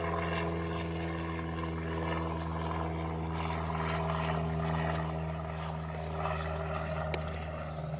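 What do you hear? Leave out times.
An engine or motor running at a steady speed: a low, even drone that holds its pitch throughout.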